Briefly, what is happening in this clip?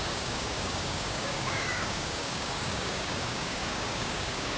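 Steady, even rush of water from a mountain waterfall and its stream.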